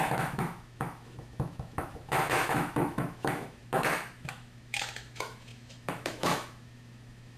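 Light, quick taps of a Versamark ink pad being dabbed onto an upturned rubber stamp to ink it. A rapid run of taps at first, then scattered taps and knocks that stop shortly before the end.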